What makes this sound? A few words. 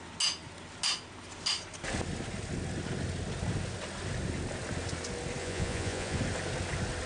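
hammer; car engine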